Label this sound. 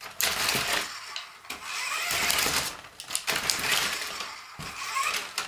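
RC truck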